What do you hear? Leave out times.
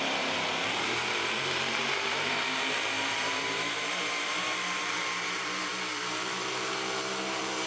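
Super-modified four-wheel-drive pulling truck's engine at full throttle under load, its pitch climbing slowly as it drags the sled.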